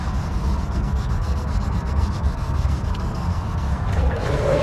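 Hand wet-sanding a plastic side marker lens with fine 3000-grit sandpaper on a small foam pad: a steady back-and-forth scratchy rubbing that grows louder near the end.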